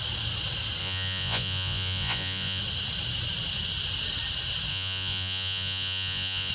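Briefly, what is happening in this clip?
Steady, high-pitched insect chorus droning without a break.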